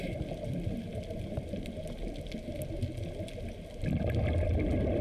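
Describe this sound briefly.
Scuba diver's breathing heard underwater through a camera housing.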